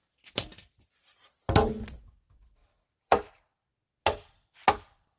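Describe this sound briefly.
A machete chopping into a green wooden pole on the ground.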